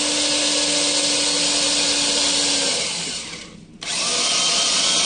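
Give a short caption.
An electric drill boring 6 mm holes through galvanized steel trunking sheet.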